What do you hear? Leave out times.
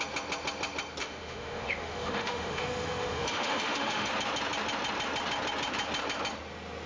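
Feeleng FINE 20 TOP hydraulic breaker on an excavator hammering rock.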